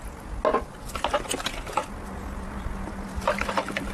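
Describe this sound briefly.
Light knocks and clatter of plastic buckets and containers being handled.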